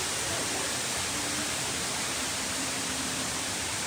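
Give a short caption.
Steady, even rush of flowing water echoing through the dark cave of a boat ride.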